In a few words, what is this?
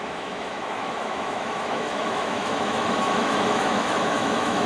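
electric train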